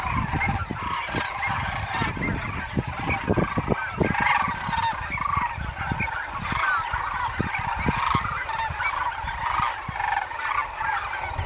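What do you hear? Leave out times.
A large flock of geese honking, many short overlapping calls forming a continuous chorus, with low gusty rumbles of wind underneath.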